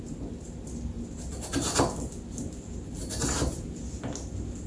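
Large kitchen knife cutting a raw peeled potato on a plastic cutting board: quiet, soft cuts, two of them a little louder about two and three and a half seconds in.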